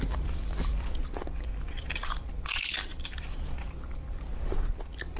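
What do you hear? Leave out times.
Chewing and biting, a stream of short irregular mouth clicks, as beef bone marrow in spicy sauce is scooped from the bone with a spoon and eaten.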